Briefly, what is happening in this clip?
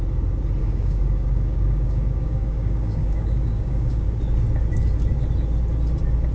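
Semi-trailer truck driving on the highway, heard from inside the cab: a steady low rumble of engine and road noise.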